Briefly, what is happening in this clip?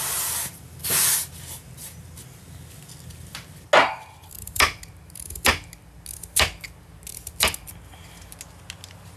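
Kitchen handling sounds: a scattered run of sharp clicks, taps and knocks as jars and utensils are picked up and set down on a counter.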